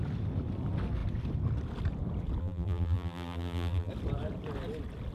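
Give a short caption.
Wind buffeting the microphone in a steady, loud rumble over open water, with a few brief voices in between.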